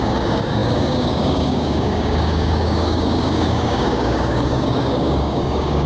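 Heavy fire engines driving slowly past, their diesel engines giving a steady rumble.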